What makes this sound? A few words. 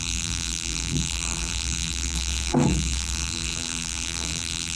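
electrical hum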